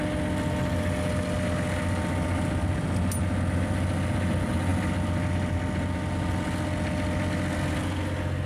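Three-cylinder Isuzu diesel engine of a Crafco EZ-Pour 200 crack-sealing melter running steadily, heard up close.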